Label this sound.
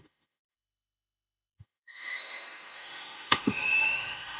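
computer clicks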